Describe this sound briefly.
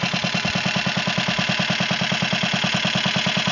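Villiers AV3 (Mk 7) single-cylinder engine running steadily at an even, fast beat while driving a Beresford B30 water pump. Water from the pump's outlet hose splashes into a bucket with a steady hiss.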